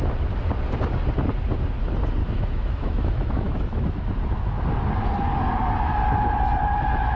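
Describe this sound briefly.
Audi S5 at track speed heard inside the cabin: steady engine, road and wind noise.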